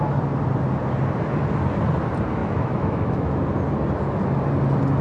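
Steady vehicle and road-traffic noise, with a low engine hum that comes and goes.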